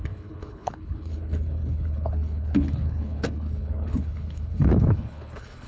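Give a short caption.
Light aircraft piston engine running, its speed and loudness shifting several times, with scattered knocks from handling.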